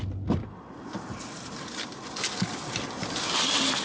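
A brief low car-cabin hum, then a paper bag rustling and crinkling as it is handled, with a few small clicks; the crinkling is loudest near the end.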